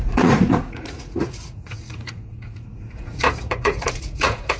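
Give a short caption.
Metal hand tools clicking and clanking against the rear motor mount bolts and bracket as the bolts are loosened, in scattered clusters of sharp metallic clicks with quiet gaps between.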